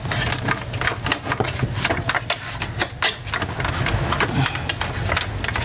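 Irregular plastic clicks and taps from the Epson L3210 printer's scanner-unit housing being handled and lowered by hand, over a steady low hum.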